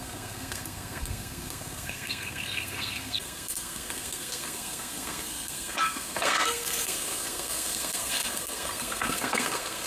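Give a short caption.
Water pouring and sloshing, with clanks of stainless steel pots and lids being handled.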